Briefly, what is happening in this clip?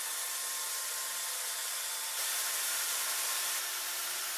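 Wet/dry vacuum cleaner running steadily, sucking standing water off a flooded floor.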